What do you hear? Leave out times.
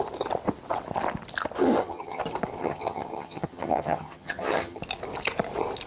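Close-miked eating of seafood jjajangmyeon: wet chewing and smacking of noodles and seafood in thick black bean sauce, with noodles slurped in from chopsticks, as irregular rapid mouth clicks and smacks and a few louder slurps.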